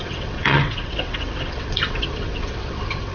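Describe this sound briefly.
Soft clicks and small mouth and liquid sounds.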